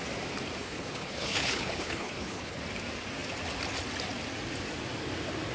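Steady rushing of a fast river, with one brief louder burst about one and a half seconds in.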